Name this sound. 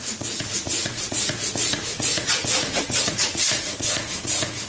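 balloon inflation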